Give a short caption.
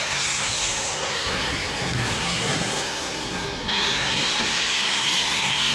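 Angle grinder with a flap disc grinding steel plate, with a shower of sparks.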